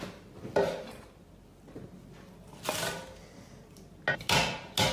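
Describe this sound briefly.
Cubed radish being tossed and mixed by hand in a large stainless steel bowl: chunks knock and click irregularly against the metal.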